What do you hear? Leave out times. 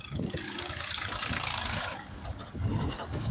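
Bus running along the road, heard from inside the cabin.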